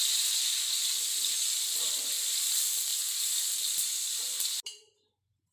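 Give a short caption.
Ingredients sizzling loudly in hot oil in a wok as they are stir-fried, with a metal spatula scraping and clinking against the wok.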